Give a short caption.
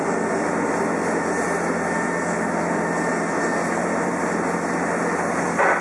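McDonnell Douglas MD-11 taxiing at close range, its General Electric turbofans running with a steady jet whine and rush.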